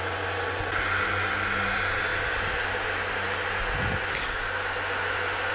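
Electric power centrifuge running steadily: a constant motor hum with a whirring hiss over it as the bowl spins crude sunflower oil and clean oil flows off. A brief low thump and a faint click come about four seconds in.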